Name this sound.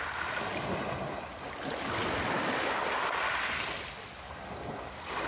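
ocean waves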